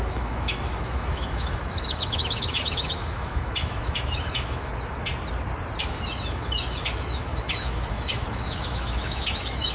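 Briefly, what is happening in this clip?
Small birds chirping.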